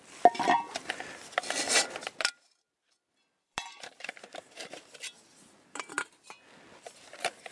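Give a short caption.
Aluminium camping cookware clinking and rattling as a stove, windscreen and pot are put together.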